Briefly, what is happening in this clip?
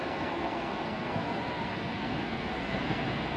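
Passenger coaches of a locomotive-hauled train passing at speed, the wheels clicking over rail joints at a regular beat.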